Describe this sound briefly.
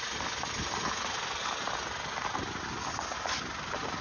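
Blizzard wind gusting against the microphone, with a vehicle engine idling close by.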